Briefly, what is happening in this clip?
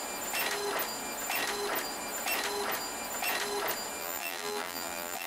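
Epson Stylus Color 740 inkjet printer printing a photo at 720 dpi.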